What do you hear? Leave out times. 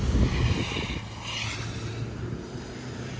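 A motor vehicle passing on the street.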